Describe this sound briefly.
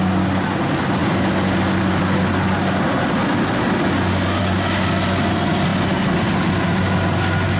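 Kubota DC-70 rice combine harvester running steadily as it cuts and threshes rice: a constant low diesel engine drone.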